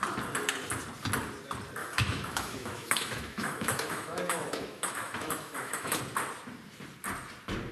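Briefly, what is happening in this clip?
Table tennis balls clicking off bats and the table in rapid rallies, with more ball strikes from other tables at once. Indistinct voices run underneath.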